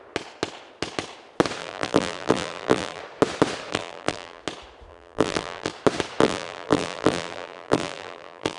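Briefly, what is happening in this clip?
Lesli Präsident Pyro firework battery firing shot after shot.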